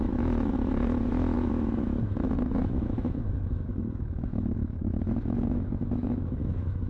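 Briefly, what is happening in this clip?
Trail motorcycle engine running as the bike rides a rough dirt path, with a constant clattering and rattling from the bike jolting over the ground.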